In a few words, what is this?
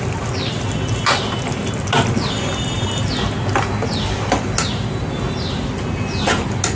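bird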